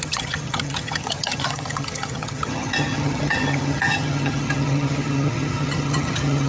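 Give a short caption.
Quick clicking of a whisk against a glass mixing bowl as eggs are beaten.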